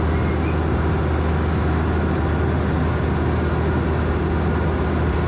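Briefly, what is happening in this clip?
Bulldozer's diesel engine running steadily at constant speed as the dozer is driven, a continuous low drone with no change in revs.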